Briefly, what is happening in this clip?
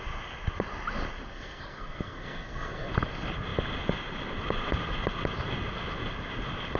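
Choppy sea water splashing and slapping against a waterproof action camera riding low on a kitesurfer, over wind rumble on the microphone.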